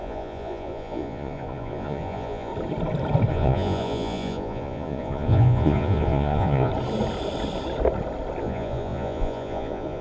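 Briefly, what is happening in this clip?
Muffled underwater water noise picked up by a submerged GoPro in its housing.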